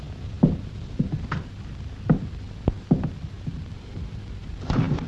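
Irregular soft knocks and thuds in a room, scattered one every half second to a second, bunched together near the end.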